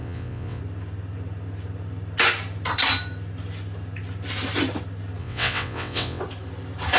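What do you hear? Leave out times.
Kitchen clatter from a metal baking tray and spoon being handled.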